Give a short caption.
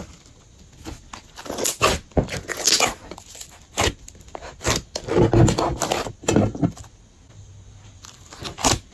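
Hands squishing and kneading glossy slime: irregular sticky pops, clicks and crackles.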